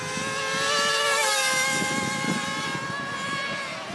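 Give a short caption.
Radio-controlled cars racing past, among them a Traxxas Jato nitro truck.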